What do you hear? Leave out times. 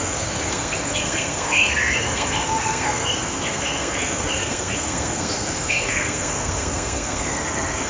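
Steady, high-pitched buzzing of insects.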